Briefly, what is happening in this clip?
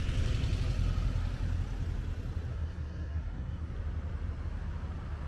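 Classic cars and vans driving past on a road.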